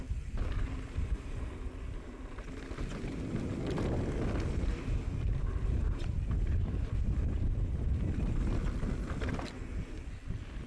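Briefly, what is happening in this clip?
Wind buffeting the microphone of a rider moving fast on a 2019 Transition Smuggler 29er trail bike, a continuous loud rush, with scattered sharp knocks and rattles from the bike over the trail.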